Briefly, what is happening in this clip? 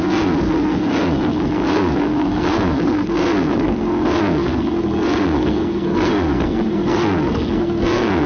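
Kawasaki Z900's inline-four revved hard again and again through an aftermarket Austin Racing carbon slip-on exhaust, the pitch climbing and dropping with each blip of the throttle. Sharp pops and bangs come on the overrun as the exhaust spits flames.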